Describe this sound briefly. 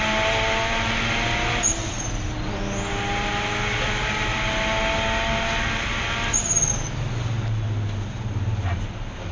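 Turbocharged 13B rotary engine of a Mazda RX8 race car pulling hard, its revs climbing in long sweeps that are cut off suddenly by upshifts several times. A high whine rises with each pull.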